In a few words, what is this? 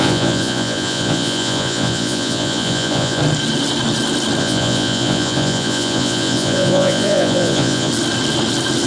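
lathe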